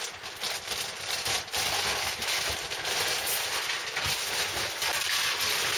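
Thin clear plastic bag crinkling and rustling as a large plastic model-kit sprue is pulled out of it, loudest about five seconds in.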